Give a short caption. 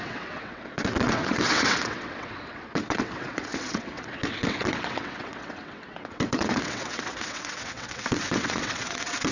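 Fireworks going off all around.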